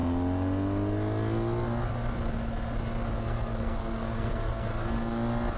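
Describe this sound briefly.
BMW R 1250 GS Adventure's boxer-twin engine accelerating.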